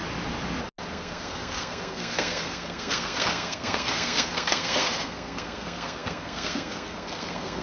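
Sheet of newspaper rustling and crackling as it is lifted and folded back off a tray, over a steady kitchen hiss. The sound drops out for an instant about half a second in.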